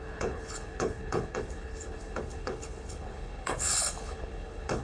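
Pen writing on the glass of an interactive touchscreen board: a string of light, irregular taps and scratches as the letters go down, with a short rubbing swish just under four seconds in.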